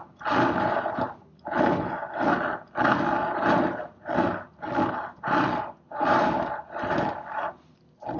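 Plastic cake scraper dragged through buttercream icing around a cake in short repeated strokes, about a dozen rasping scrapes, roughly one every three-quarters of a second.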